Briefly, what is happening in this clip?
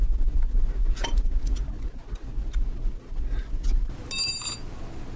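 Small clicks of hand work on the ignition plate screws of a Honda CB750 engine.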